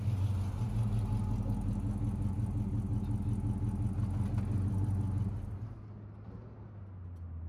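Chevrolet LS1 V8 in a 1967 Chevelle running at idle, its exhaust rumbling steadily. About five and a half seconds in it drops quieter and settles to a smoother, lower idle.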